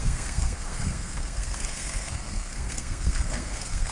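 Small sea waves lapping and sloshing against the boulders of a rock breakwater, an uneven noise with no clear rhythm.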